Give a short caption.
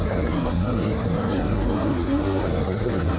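Loud, steady rush of air and fan noise inside an indoor skydiving wind tunnel's flight chamber, with a low hum and a thin high whine held throughout.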